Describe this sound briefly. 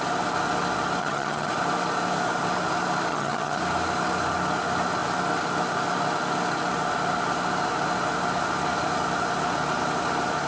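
Milling machine running under cut, with an end mill side-milling a workpiece held in a vise: a steady multi-pitched whine.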